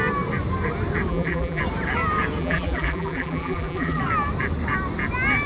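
Waterfowl on a pond giving a quick series of short calls, about three a second, mostly in the first half, with people's voices in the background.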